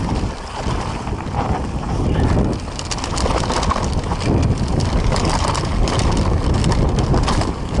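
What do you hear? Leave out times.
Mountain bike descending a dirt trail at speed: tyres rolling over dirt and roots, the bike rattling and clicking over bumps, with wind rushing over the microphone.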